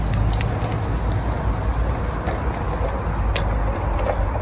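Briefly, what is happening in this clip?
Garden-railway model train running away along the track: a low rumble that slowly fades as it recedes, with scattered light clicks.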